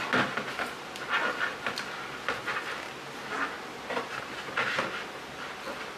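Knitting needles clicking lightly and yarn rustling as stitches are worked by hand, a handful of faint, irregular clicks.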